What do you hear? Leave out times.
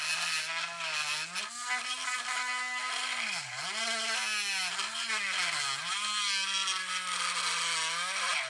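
Handheld electric rotary tool cutting through a hard plastic car body shell. Its motor whine keeps dipping in pitch and recovering as the bit bites into the plastic and is eased off, over a gritty cutting hiss.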